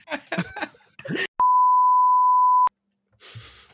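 A steady, high-pitched censor bleep lasting about a second and a quarter, cutting in and out abruptly over a silenced soundtrack: an edited-in tone masking a spoken word.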